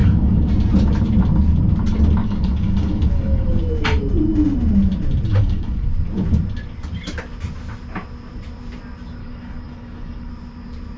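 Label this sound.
tram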